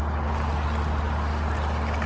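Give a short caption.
A rider and a small electric mini bike crashing onto a gravel track: a short yell.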